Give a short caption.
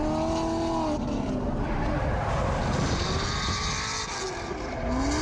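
A drift car's engine heard from inside the cabin, revving up and dropping back again and again as it slides, with tyres squealing and skidding.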